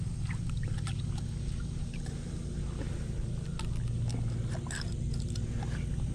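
A steady low engine hum under scattered small metallic clicks of long pliers working a hook out of an alligator gar's jaw.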